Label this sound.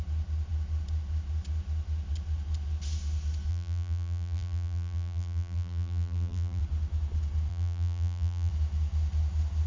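diesel engine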